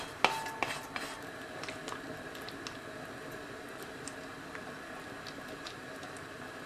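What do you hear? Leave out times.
A small spoon clinking and scraping against a ceramic plate as an egg-yolk mixture is stirred.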